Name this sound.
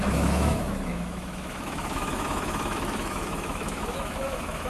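tractor engine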